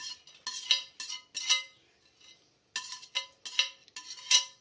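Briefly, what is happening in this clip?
A spoon stirring sheer khurma, milk and vermicelli, in a cooking pot, clinking and scraping against the pot in quick, irregular strokes with a few short pauses.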